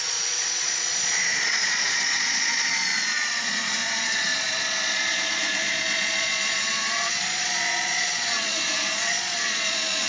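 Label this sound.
angle grinder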